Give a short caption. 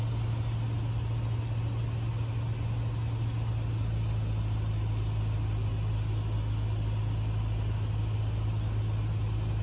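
Cessna 150's four-cylinder air-cooled engine and propeller running steadily.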